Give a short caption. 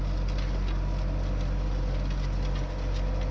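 Massey Ferguson 390 tractor's diesel engine running steadily under load while pulling disc harrows, with the scraping rattle of the steel discs cutting through ploughed soil.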